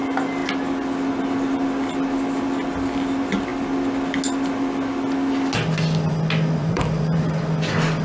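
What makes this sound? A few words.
rolling pin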